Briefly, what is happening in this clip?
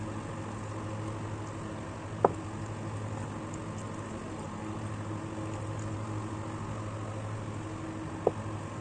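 Steady low hum and hiss of room noise, broken by a few sharp taps, about five in all, from a silicone basting brush and a raw chicken knocking against a glass baking dish while sauce is brushed on.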